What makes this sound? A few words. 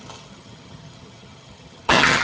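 nail gun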